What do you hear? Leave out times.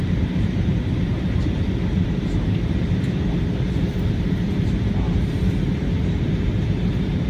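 Airbus A320 airliner cabin noise in flight: a steady, even rumble of jet engines and airflow, with a faint constant hum running through it.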